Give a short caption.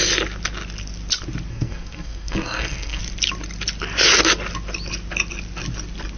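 Close-miked eating by hand: chewing mouthfuls of rice and curried chicken, with wet mouth clicks and smacks and bursts of crunchy, squishy food noise, over a steady low hum.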